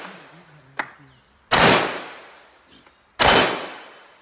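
Two rifle shots about a second and a half apart, each a sharp crack that rings out and dies away over about a second.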